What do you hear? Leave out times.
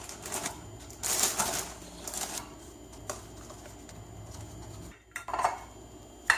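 Clinks and knocks of glass meal-prep containers and their plastic snap-lock lids being handled and set down on a granite counter, a string of scattered short clicks rather than a steady sound.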